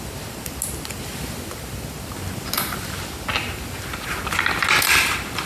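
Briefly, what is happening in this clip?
Sharp clicks as a rhinestone lipstick case is handled and opened.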